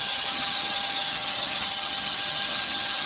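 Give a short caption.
Brandt Ambition 1440 C edgebander running with a steady motor hum and whine as a panel feeds through.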